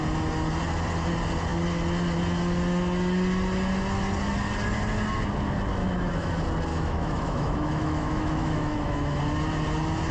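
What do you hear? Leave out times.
A 1-litre stock car's engine heard from inside the roll-caged cockpit, running hard.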